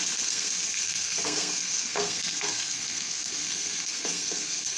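Potatoes and onions frying in oil in a black pan, sizzling steadily. A wooden spatula scrapes and knocks against the pan a few times as they are stirred.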